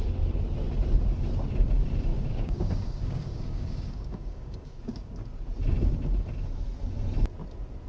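Low, steady rumble of a car engine and tyres, heard from inside the cabin as the car drives slowly.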